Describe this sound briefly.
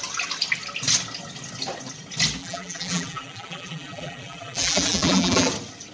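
Water running from a kitchen tap into a stainless steel sink, splashing irregularly as a guava and a bowl are rinsed under the stream.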